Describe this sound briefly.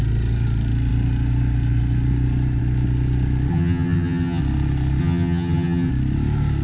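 ATV engine running steadily while riding over a gravel track, its note shifting slightly a couple of times.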